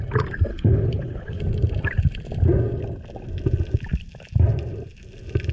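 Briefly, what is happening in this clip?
Muffled underwater water noise heard through a submerged camera.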